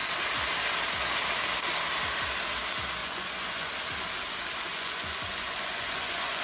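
Diced bell peppers and onions sizzling steadily in oil in a hot frying pan.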